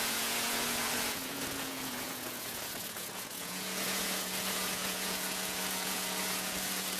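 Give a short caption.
Dirt-track race car's engine heard from inside the car, its pitch rising and falling again and again as the driver gets on and off the throttle around the oval, over a loud steady rush.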